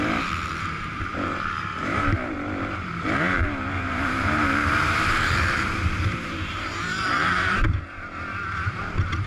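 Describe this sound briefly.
Motocross dirt bike engine revving up and down over and over as the bike is ridden hard around the track, heard close from the onboard camera with wind noise over it and a few sharp thumps from bumps.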